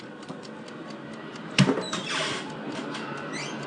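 A single sharp knock about two seconds in, followed by a brief rustling noise and a short rising squeak near the end, over quiet room noise.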